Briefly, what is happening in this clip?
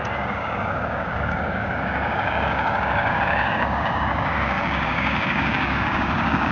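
Drone of a small propeller plane passing over, growing steadily louder, with slow sweeping shifts in tone.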